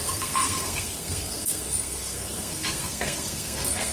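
Cumin and mustard seeds frying in a little hot oil in a wok, stirred with a wooden spatula: a faint sizzle with a few scattered small ticks and pops.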